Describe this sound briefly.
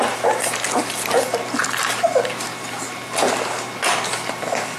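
Young puppies play-fighting: brief small grumbles and squeaks among scattered light clicks of mouthing and scuffling.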